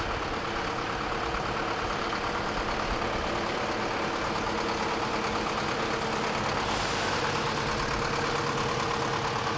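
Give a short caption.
A column of farm tractors driving slowly past, their diesel engines running steadily.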